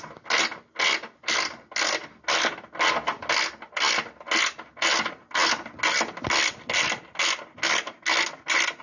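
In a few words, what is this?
ratchet wrench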